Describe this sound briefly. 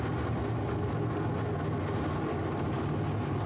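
Modified dirt-track race cars' V8 engines running hard as the field laps the track, several engines overlapping with their pitch rising and falling as cars accelerate and pass.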